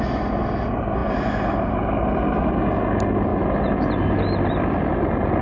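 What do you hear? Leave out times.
A steady engine rumble that slowly grows louder, like a vehicle or aircraft approaching.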